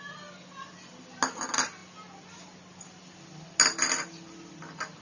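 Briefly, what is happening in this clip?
Dishware clinking as banana slices are tipped and scraped out of a small serving bowl into a large mixing bowl.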